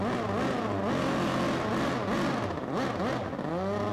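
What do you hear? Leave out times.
Racing outboard engine of a small outboard hydroplane running flat out.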